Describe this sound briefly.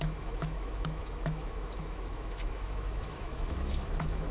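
A car driving, with a steady low rumble of engine and road noise.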